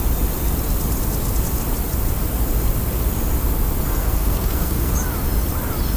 Le Cluzel Bas, Saint-Bonnet-le-Chastel, France - LE CLUZEL AU MATIN NATURE BIRDS
A quiet morning in le Cluzel, Auvergne, in august. MIX pre 6 ii HMBO 603 stereo cardioid
Auvergne-Rhône-Alpes, France métropolitaine, France, 15 August 2021, 08:37